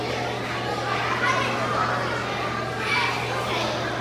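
Many children talking at once in a school cafeteria, a steady din of chatter echoing in a large room, over a steady low hum.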